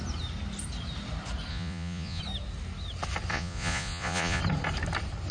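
Lister-type single-cylinder diesel engine being spun over by a rope pulled round its flywheel pulley: a run of knocks and clicks from about three to four and a half seconds in, without the engine catching. Birds chirp over a steady low rumble.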